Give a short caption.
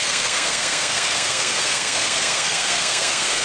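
Waterfall: the steady rush of falling water, an even hiss with no breaks.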